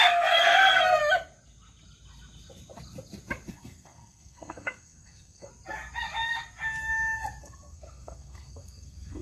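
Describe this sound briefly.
Roosters crowing.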